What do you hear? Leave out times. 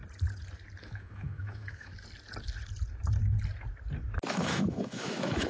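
Canoe on the water: paddle strokes with water trickling and gurgling.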